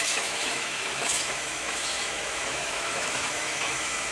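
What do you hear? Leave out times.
Samsung Jet VS70 cordless stick vacuum running on low power over carpet as it tries to take up large pieces of debris, with a few sharp ticks over the steady suction noise.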